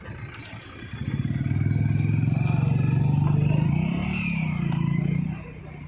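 A motor vehicle engine passing close by: it grows louder about a second in, wavers in pitch near the end of its pass, and fades out about five and a half seconds in.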